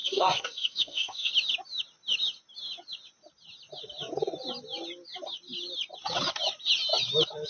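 Chickens in a farmyard flock: a steady stream of short, high, falling peeps several times a second, typical of chicks, with lower hen clucking joining about halfway through and again near the end.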